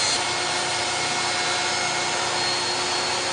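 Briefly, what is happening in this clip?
Table saw running and cutting plywood: a steady motor whine under the rasping noise of the blade going through the sheet.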